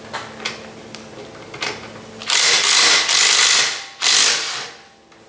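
Red cordless power ratchet spinning out the bearing cap bolts on a Dana 60 differential: a few light clicks as the socket goes on, then the tool runs for about a second and a half, stops, and runs again briefly just after four seconds in.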